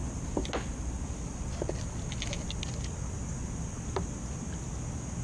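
Sharp clicks and knocks from handling a fish-grip tool against the kayak while a catfish is released over the side: one loud click a little under a second in, another about four seconds in, and a cluster of faint ticks between them. A steady high-pitched drone runs underneath.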